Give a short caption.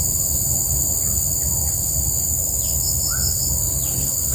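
Steady high drone of crickets and other insects over a constant low rumble.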